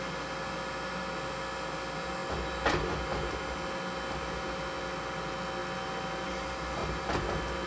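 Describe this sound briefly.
Hydraulic forging press humming steadily as its pump runs.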